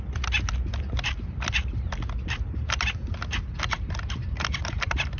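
Irregular clicking and crackling, several sharp ticks a second over a low rumble, from a mud-jammed RC rock crawler as throttle is applied and it fails to drive. Its tyres are clogged with mud and the car won't pick up.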